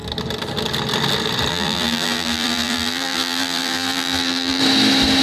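KitchenAid Artisan countertop blender starting up and pureeing a green mixture, its motor tone stepping up in pitch twice over the first three seconds, then running steadily.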